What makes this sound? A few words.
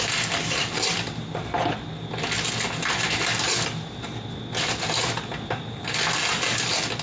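biscuit wrapper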